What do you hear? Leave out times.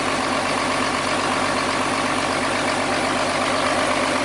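Cummins 5.9 L inline-six diesel running steadily on an engine stand during its break-in run-in after a rebuild, with no change in speed.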